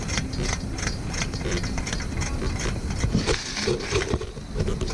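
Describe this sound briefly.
Irregular clicks and light knocks from hands handling a camping lantern's metal base and fuel tank, over a steady background hiss.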